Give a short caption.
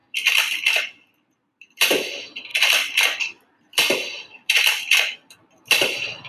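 Plastic clacks and snaps of a Nerf Mega Cycloneshock blaster being reloaded and shot. Scattered clicks come first.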